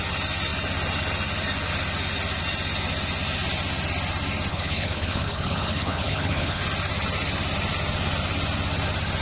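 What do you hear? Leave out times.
Band sawmill running steadily with a constant low hum as a sengon board is fed through its blade.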